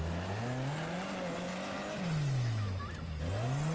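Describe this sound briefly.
Rock-crawler buggy's engine revving up and down as it climbs over boulders.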